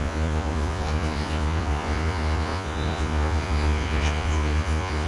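Wind buffeting a phone's microphone, a steady low rumble with a hiss above it.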